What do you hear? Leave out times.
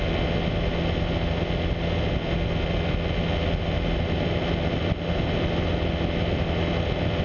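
Engine and pusher propeller of a weight-shift microlight trike running steadily in level flight, a constant-pitch drone mixed with rushing wind noise.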